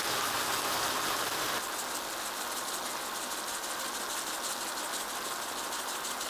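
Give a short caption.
Chicken pieces and rice cakes in spicy sauce sizzling and bubbling in a cast-iron skillet.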